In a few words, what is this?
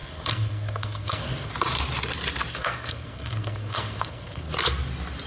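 slime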